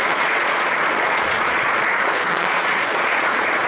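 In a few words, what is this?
applause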